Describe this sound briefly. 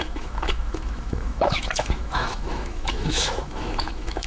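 Close-miked chewing of Oreo-dusted glutinous rice balls (tangyuan), with many sharp mouth clicks and smacks. A low steady hum runs underneath.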